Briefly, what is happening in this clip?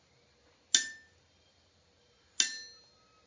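Steel ball bearing dropped repeatedly onto the face of a horseshoe anvil in a rebound test.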